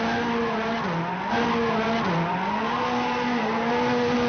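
Drift car spinning donuts: engine held at high revs with tyres squealing, the engine note dipping briefly a few times as the throttle is worked.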